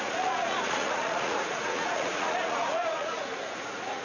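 Many people's voices overlapping in calls and shouts over a dense, steady rushing noise.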